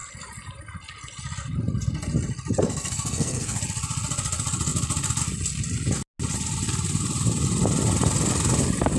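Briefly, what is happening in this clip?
Running engine and wind noise of a moving vehicle, recorded on board.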